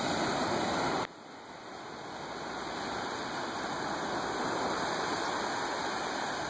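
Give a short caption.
Small waves washing onto a sandy beach.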